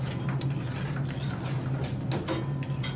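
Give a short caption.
Steel ladle stirring butter chicken in thick gravy in a pan on a gas burner, with several short clicks of the ladle against the pan. A steady low hum runs underneath.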